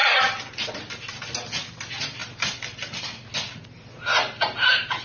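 A cockatoo gives one loud harsh squawk right at the start, then a run of light tapping clicks, and a few shorter calls near the end.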